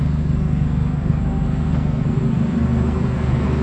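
Motor vehicle engine running at a steady speed, a low even hum with no change in pitch.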